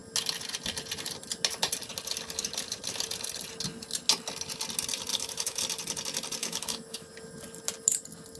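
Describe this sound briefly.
Rapid, irregular metallic clicks and rattles of lug nuts being spun onto wheel studs by hand and run down with a socket wrench.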